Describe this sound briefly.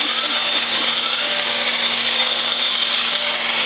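Vacuum cleaner running steadily, a constant whine over the rush of air, its hose nozzle drawn along a black and tan coonhound's coat to pull out shed hair.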